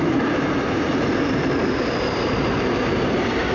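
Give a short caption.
Seoul Subway Line 7 train pulling into the station and braking.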